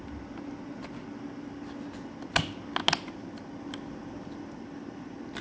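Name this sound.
RAM module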